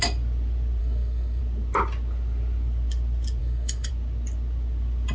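Small clicks and taps of a round metal bottle-opener insert and its screws being handled and set down on a wooden mallet head: two light clicks at the start, a sharper tap about one and a half seconds in, then a few faint ticks, over a steady low hum.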